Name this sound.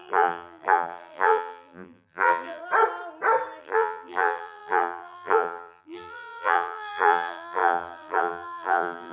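dog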